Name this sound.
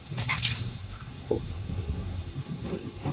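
scissors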